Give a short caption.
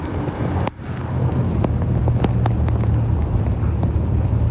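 Wind buffeting the microphone of a moving vehicle, over a steady low engine hum, with scattered small ticks.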